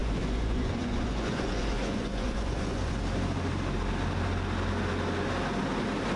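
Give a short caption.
Transport for Wales Class 175 diesel multiple unit arriving and drawing along the platform, its diesel engines giving a steady low drone.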